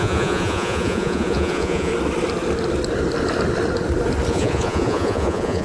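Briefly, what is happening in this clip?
Wind rushing and buffeting over the microphone, with the steady drone of the towing motorboat's engine far below.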